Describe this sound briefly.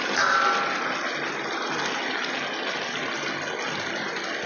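Chicken, tomato and sayote simmering in a pan: a steady bubbling hiss.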